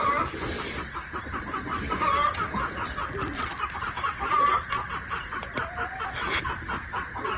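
Chickens clucking faintly, short notes repeating several times a second with a few louder clucks among them.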